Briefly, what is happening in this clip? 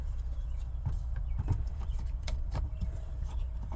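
Composite ball-and-socket phone mount being swivelled by hand: scattered plastic clicks and knocks.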